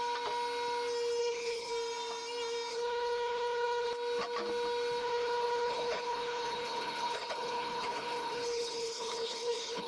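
Table saw running with a steady whine, with scattered knocks and clicks from plywood being handled on it.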